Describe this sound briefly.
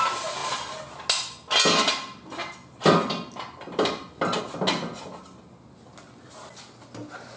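Metal tools and a jack stand being handled and set down, giving a string of separate clanks and knocks.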